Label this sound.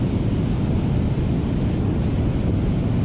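waterfall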